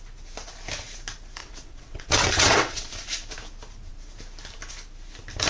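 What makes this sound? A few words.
playing cards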